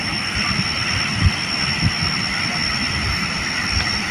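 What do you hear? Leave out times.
Steady rush of river water spilling over a low dam and down rapids.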